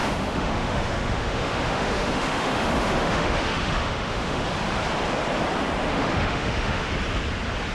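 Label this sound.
ocean waves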